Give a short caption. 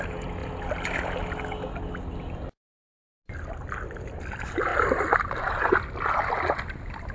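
Shallow muddy water sloshing and trickling as men wade and work a fine-mesh fence net (moi jal) through it.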